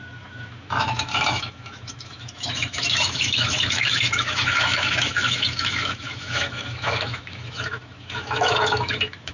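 Milk being poured into a metal cooking pot: a steady splashing pour that starts about a second in and stops about nine and a half seconds in, followed by a few short sharp ticks near the end.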